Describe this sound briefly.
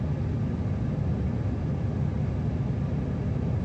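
Steady engine and airflow noise inside an airliner cabin in flight: an even, low-pitched roar with faint steady whining tones above it.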